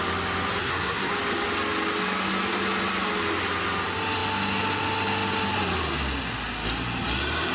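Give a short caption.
Watson truck-mounted auger drill rig running under load while drilling a 12-inch concrete pier hole. The engine note dips and climbs several times as the load on the auger changes.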